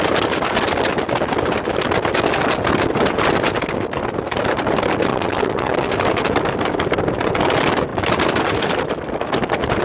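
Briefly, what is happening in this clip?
Off-road vehicle driving fast over rough desert ground, its running noise mixed with heavy wind buffeting on the microphone and frequent small knocks and rattles.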